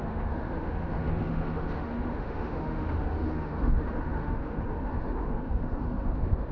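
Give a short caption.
Steady rush of wind and road noise from riding a bicycle along a city cycle path, with motor traffic passing.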